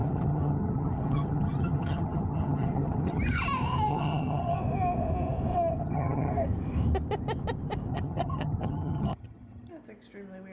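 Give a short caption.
A toddler's voice making long, held squealing calls with a growly, death-metal-like edge, several of them.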